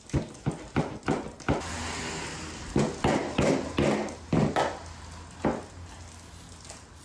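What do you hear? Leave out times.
Close handling noise of hands fitting a leash string and leash to a surfboard.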